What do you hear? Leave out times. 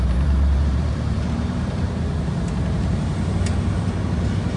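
Scania R730's 16-litre V8 diesel driving a truck under load.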